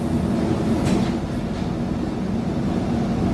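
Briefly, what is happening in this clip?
Electric suburban train pulling out of a station, heard from inside the carriage.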